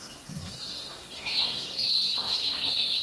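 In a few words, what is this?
animal call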